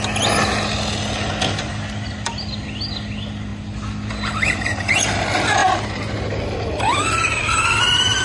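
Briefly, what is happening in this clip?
Electric motor of an R/C dirt modified car whining as it accelerates, its pitch rising in several runs.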